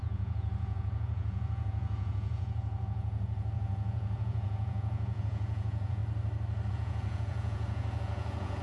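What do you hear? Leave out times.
Loaded container wagons rolling past with a rapid clickety-clack of wheels over rail joints.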